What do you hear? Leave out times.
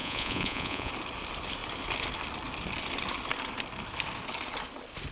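Wind buffeting the microphone while a mountain bike is ridden, a steady rushing rumble with scattered small knocks and rattles.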